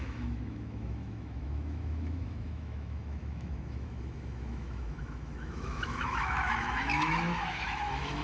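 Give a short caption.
Cars drifting and doing burnouts: tyres screeching in waves while engines rev hard in short, repeated rising pulses over a steady low rumble.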